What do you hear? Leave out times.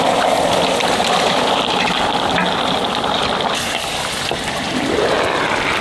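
Yogurt-marinated mutton hitting a large pan of hot oil and fried onions, sizzling steadily, with a metal spatula scraping and clacking against the pan as the meat is stirred in.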